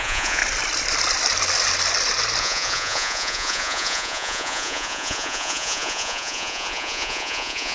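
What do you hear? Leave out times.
Water running steadily into a garden pond, a continuous trickling flow that slowly grows fainter.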